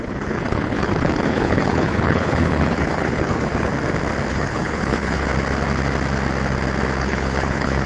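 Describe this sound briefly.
Electric motor and propeller of a FlyZone Cessna 182 RC model starting suddenly and running steadily as the model taxis over asphalt, heard from an onboard camera.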